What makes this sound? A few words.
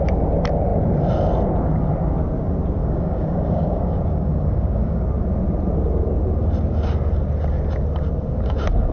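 engine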